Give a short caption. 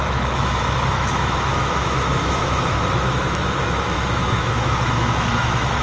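Diesel engines of large intercity coaches running, a steady low hum under an even wash of traffic noise.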